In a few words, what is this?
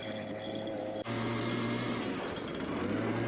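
leaf blower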